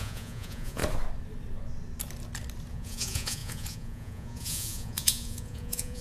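Irregular rustling and scraping from things being handled on a desk, with a few light clicks, over a faint steady hum.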